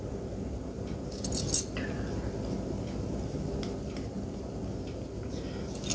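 Steady low background hum, with two or three light clinks of small hard objects about a second in.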